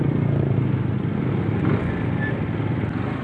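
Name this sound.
motorcycle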